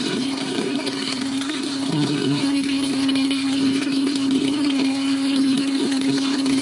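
Car cabin sound sped up fourteen-fold: engine and road noise turned into a steady, even buzzing drone, getting a little louder about two seconds in.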